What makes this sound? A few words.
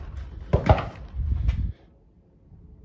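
clicks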